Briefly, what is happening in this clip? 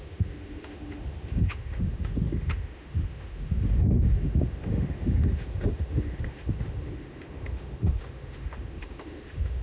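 Footsteps of someone walking with a handheld phone.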